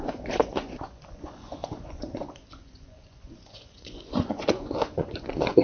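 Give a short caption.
A person chewing and crunching a mouthful of crisp lettuce salad up close, with many small crackles and wet mouth sounds.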